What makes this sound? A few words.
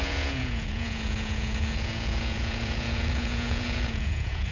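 motorcycle engine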